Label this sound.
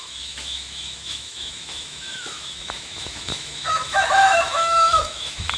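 rooster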